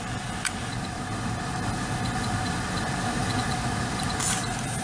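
Car cabin noise while driving: a steady low road and engine rumble, with one sharp click about two-thirds of a second in.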